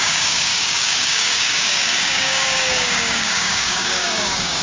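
Loud steam hiss from the cylinder drain cocks of BR Standard 4 tank locomotive 80080, starting suddenly and holding steady, as the engine blows water out of its cylinders on setting off.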